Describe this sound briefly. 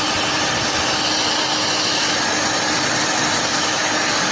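Parkside heat gun blowing hot air steadily, a loud whooshing with a faint hum, melting a small piece of plastic into a hole in a plastic car bumper.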